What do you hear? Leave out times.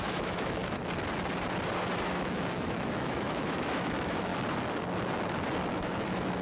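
Speedboat running at speed: a steady engine drone under heavy wind buffeting on the microphone and the rush of water off the hull.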